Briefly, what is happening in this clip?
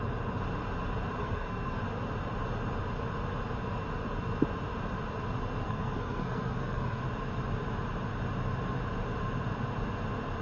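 Steady drone of a jump plane's engine heard from inside the cabin during the climb.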